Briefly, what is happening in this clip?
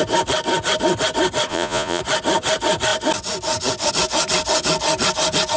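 A saw cutting through wood in quick, even strokes.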